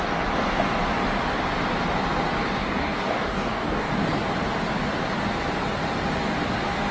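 Airbus A330 jet engines on final approach, heard from afar as a steady, even rumble.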